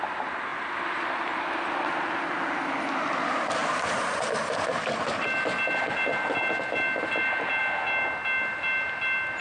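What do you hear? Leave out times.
Freight train passing.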